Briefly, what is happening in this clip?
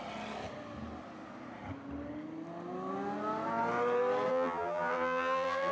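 Pagani supercars' V12 engines accelerating hard on track, revs climbing steeply and breaking at each upshift, one car after another.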